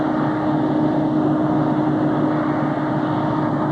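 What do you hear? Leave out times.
Diesel locomotives of a Burlington Northern coal train running, a steady engine drone with a constant hum and no sudden sounds.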